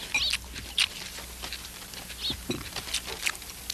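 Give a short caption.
Cutlery clicking and scraping on plates and people chewing during a meal, a scatter of small clicks over a steady low hum.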